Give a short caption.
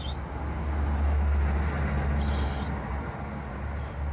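A motor vehicle passing along the street.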